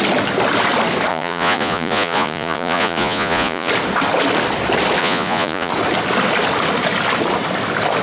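Flowing river water rushing steadily, with irregular surges.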